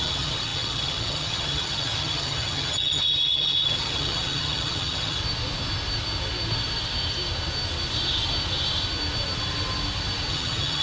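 Jet engines of a four-engined Boeing 747 freighter running at taxi power, heard from a distance as a steady low rumble with a faint high whine. About three seconds in there is a brief loud high-pitched beep.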